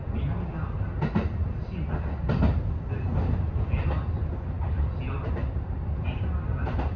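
Kintetsu express train running at speed, heard from inside at the front of the car: a steady low rumble of wheels on rail, with a sharp clack every second or so as the wheels pass rail joints.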